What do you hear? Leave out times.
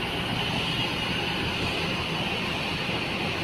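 Mercedes-Benz coach's diesel engine running steadily with a low hum as the bus rolls slowly forward.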